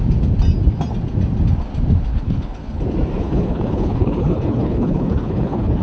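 Steady low rumble of wind and open-deck noise buffeting the microphone, with two short knocks about half a second in.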